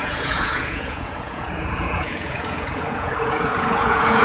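Heavy truck approaching, its engine hum and tyre noise growing steadily louder over the last second or two.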